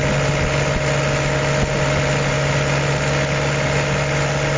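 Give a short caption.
Diesel engine of a Caterpillar 305.5E2 mini excavator running with its idle freshly reset to normal.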